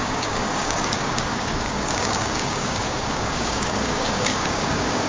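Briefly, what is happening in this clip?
Deep-frying oil crackling faintly with scattered small ticks over a soft hiss, typical of donuts cooking in a fryer.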